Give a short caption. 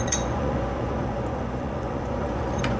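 A few sharp metallic clicks from metal parts and tools being handled on a metal lathe.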